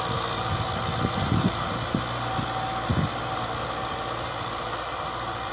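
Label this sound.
tractor engine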